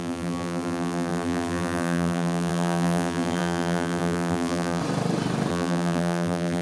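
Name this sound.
traffic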